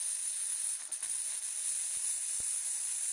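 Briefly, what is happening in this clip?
Gasless flux-core MIG welding arc from a Multipro MIG-MMA/TIG 160 inverter welder.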